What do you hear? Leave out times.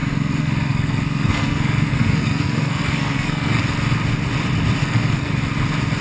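Cruiser motorcycle engine running at a steady cruising speed under a steady rush of wind and road noise.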